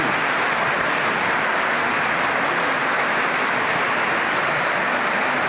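Audience applauding, a dense, steady clapping that holds at one level throughout.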